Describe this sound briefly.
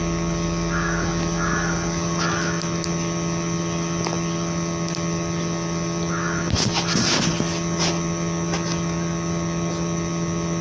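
A steady electrical hum made of several fixed tones.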